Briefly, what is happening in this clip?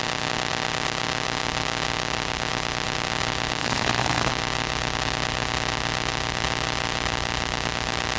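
Steady hiss with a low electrical hum underneath, unchanging throughout: the background noise of a home-movie transfer with no recorded sound.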